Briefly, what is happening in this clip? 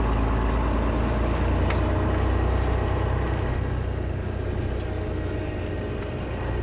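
Volvo F12 truck's diesel engine running at low speed, heard from inside the cab as a steady low drone.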